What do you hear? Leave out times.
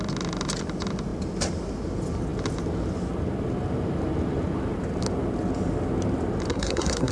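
Car engine and tyre rumble heard from inside the cabin of a car driving slowly through town.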